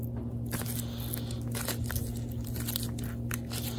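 Rigid clear plastic trading-card holders clicking and scraping against one another as a stack is thumbed through by hand: a run of small, irregular ticks over a steady low hum.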